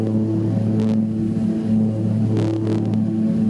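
Light single-engine propeller plane's engine and propeller running steadily at full takeoff power, a loud drone heard inside the cabin. A couple of brief rattles come through about half a second in and again about two and a half seconds in.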